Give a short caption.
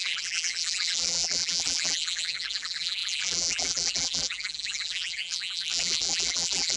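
A bird-lure recording for trapping small birds: many small birds' chirps and trills overlap into a noisy chorus.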